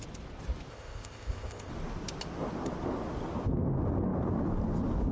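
Thunder rumbling from a thunderstorm, building from about halfway through and loudest in the last second and a half, over steady rain with a few sharp raindrop ticks early on.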